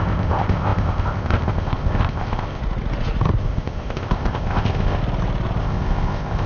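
Small motorbike engine running steadily at low speed on a rough dirt track, with scattered knocks and rattles from the bike jolting over the bumps.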